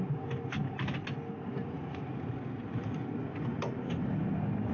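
Perodua Myvi heard from inside the cabin as it pulls away on a test drive, with engine and road noise slowly getting louder and a few sharp clicks. No 'tuk-tuk' knock comes from the front suspension, now fitted with Alza shock absorber mountings.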